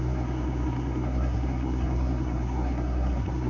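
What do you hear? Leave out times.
Ford Raptor's 3.5-litre twin-turbo EcoBoost V6 cold-starting through a Corsa exhaust.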